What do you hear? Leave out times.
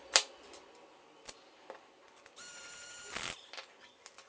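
3D-printed plastic suspension parts and small metal screws handled and fitted together by hand: irregular light clicks and taps, with a few short scraping bursts.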